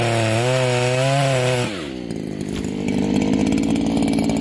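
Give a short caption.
Petrol pole saw (long-reach pruning chainsaw) with a small gasoline engine and chain bar, cutting branches.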